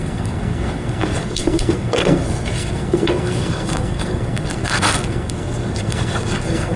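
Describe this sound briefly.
Metal kitchen tongs and utensils clicking and knocking against skillets and a cutting board in scattered sharp strikes.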